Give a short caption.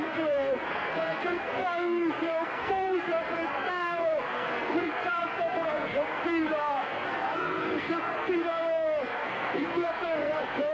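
A male football radio commentator shouting Spanish play-by-play over a goal, without a pause. His voice is pitched very high and strained, rising and swooping with emotion.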